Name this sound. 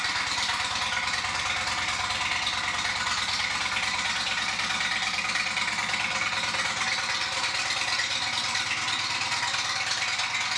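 motorcycle engine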